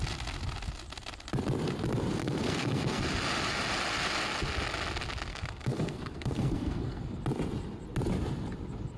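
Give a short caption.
Starmine fireworks barrage.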